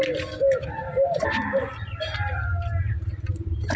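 A bird calls in short, repeated, low arching notes, several in the first second and a half, followed by fainter higher chirps. Near the end comes one louder sudden wet slap, from hands working wet mud into a clay stove.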